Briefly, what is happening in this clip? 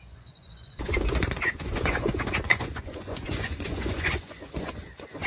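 Red junglefowl calling.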